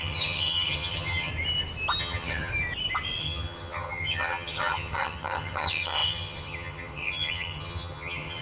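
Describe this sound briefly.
Wild turkeys gobbling several times, rapid rattling runs of notes, among songbirds singing a dawn chorus.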